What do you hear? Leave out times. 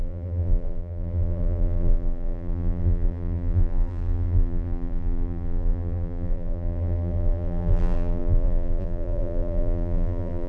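Mazda MX-5 Miata's 2.0 L SkyActiv four-cylinder breathing through a Skunk2 4-1 header and Remark cat-back exhaust, heard from inside the cabin while cruising: a steady low exhaust drone over road noise.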